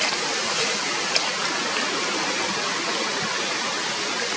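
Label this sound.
ambient noise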